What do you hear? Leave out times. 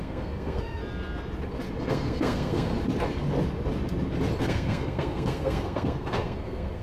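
Gatimaan Express coach wheels rumbling and clacking over rail joints and points as the train rolls slowly through a station yard.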